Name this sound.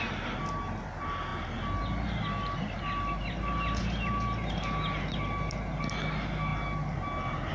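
reversing alarm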